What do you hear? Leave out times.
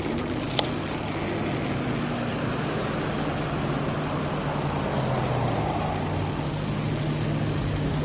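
Bicycle ride along a street.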